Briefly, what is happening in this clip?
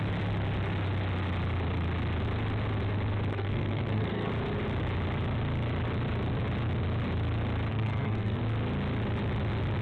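A vintage flat-track racing motorcycle's engine, heard loud and close from a camera mounted on the bike, running hard around the dirt oval with its note stepping up and down as the throttle is worked through the turns, over a steady rush of wind noise.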